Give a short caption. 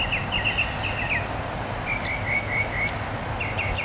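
A small songbird singing: three or four runs of quick, repeated chirps over a steady background hum of outdoor noise.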